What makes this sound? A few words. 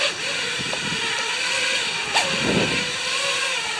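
quadcopter drone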